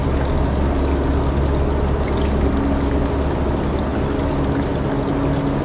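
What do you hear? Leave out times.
Greenhouse ambience: a steady rushing noise like running water, over a low, steady mechanical hum, with a few faint ticks.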